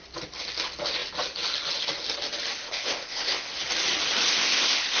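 Rustling and crinkling of a thin protective wrapping sheet being handled and pulled off a soundbar, growing louder about four seconds in.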